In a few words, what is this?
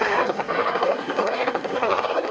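skateboard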